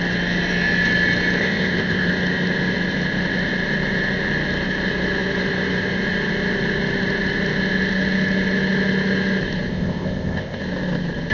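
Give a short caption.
Abarth race car's engine heard from inside the cockpit, running hard at high revs with a steady high whine above the engine note.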